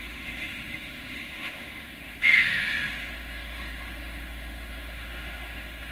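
A Bombardier Talent diesel multiple unit running at a distance, a faint steady noise with a thin high ringing. About two and a half seconds in comes a sudden loud hiss, the loudest sound, which fades over about a second.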